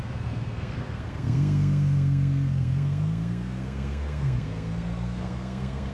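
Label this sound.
engine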